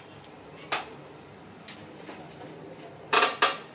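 Metal spoon tapping and scraping against a glass bowl while scooping soft potato filling: one light click about a second in, then two louder, sharp scrapes close together near the end.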